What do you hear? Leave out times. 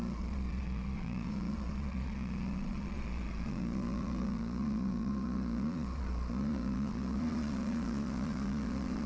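Polaris Sportsman 850 ATV's parallel-twin engine running under throttle. Its speed dips and picks up again several times as the throttle is eased off and opened.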